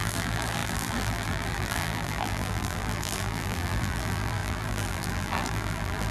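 Abacus beads clicking here and there as several children work their abacuses: short, scattered clicks over a steady low hum of the room.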